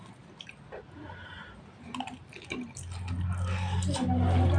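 Eating fried noodles from a nonstick frying pan: a fork clicks and scrapes against the pan while noodles are slurped and chewed, with small wet mouth sounds. About three seconds in, a low steady hum rises over it and becomes the loudest sound, breaking briefly just after the fourth second.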